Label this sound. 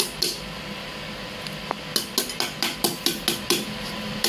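knife chopping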